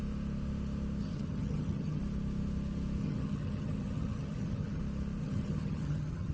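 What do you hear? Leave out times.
Motorcycle engine heard from on board while riding.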